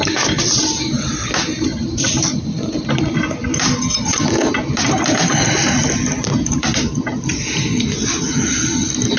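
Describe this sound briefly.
Irregular soft clicks and rustles from a phone being handled close to its microphone, over a low steady hum.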